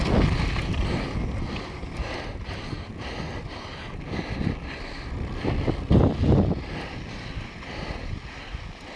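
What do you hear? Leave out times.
Wind buffeting a GoPro's microphone as a downhill mountain bike rolls fast over a loose, dusty gravel trail, a continuous rumble with the tyres running over the dirt underneath.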